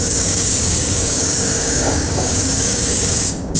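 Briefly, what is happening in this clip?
Compressed-air paint spray gun spraying a motorcycle fuel tank, a steady loud hiss of air and atomised paint.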